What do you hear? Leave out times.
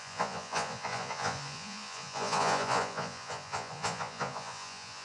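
Ground beef and turkey sizzling in a stainless steel skillet while a wooden spatula stirs and scrapes it against the pan.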